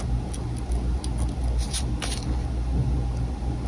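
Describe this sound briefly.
Fountain pen nib scratching short, quick hatching strokes on textured paper, a scatter of faint scratches over a steady low hum.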